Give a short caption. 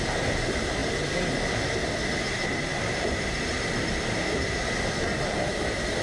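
Engine room of a World War II Liberty ship under way: the triple-expansion steam engine running, a loud steady machinery noise with a thin, constant high whine over it.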